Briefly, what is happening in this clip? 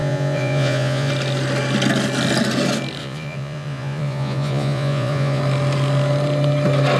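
Caterpillar 259D compact track loader's diesel engine running steadily while its bucket pushes and spreads gravel, the scrape and rattle of stones swelling in several passes.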